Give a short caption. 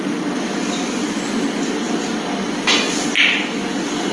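Snooker balls being struck over a steady background hum.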